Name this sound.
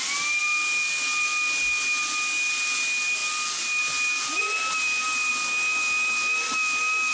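handheld vacuum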